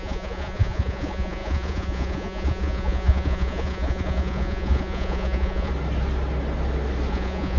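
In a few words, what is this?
boat engine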